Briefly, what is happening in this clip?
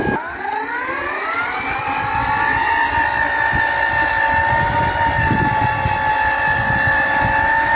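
Battery-electric power tiller's 60 V brushless DC motor and gearbox whining steadily while it tills, with irregular knocking underneath.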